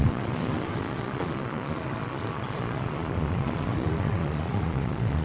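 Diesel locomotive engine running as the locomotive creeps forward along the yard tracks, a steady low hum that dips just after the start and slowly grows louder toward the end.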